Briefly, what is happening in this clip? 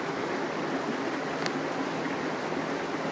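Steady, even rushing noise with a faint low hum beneath it, unchanging throughout; no bird calls are heard.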